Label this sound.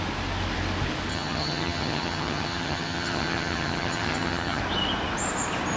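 bird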